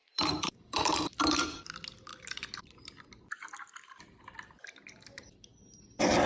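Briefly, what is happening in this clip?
Terracotta clay cups clinking and knocking as they are set down on a wooden board.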